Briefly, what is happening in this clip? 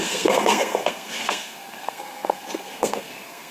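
Wooden cigar-box puzzle box knocking and clattering on a wooden table as it is turned over and set down by hand.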